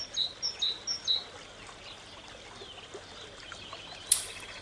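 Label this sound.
bird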